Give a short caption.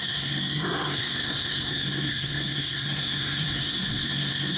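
Steady, dense high-pitched insect chorus.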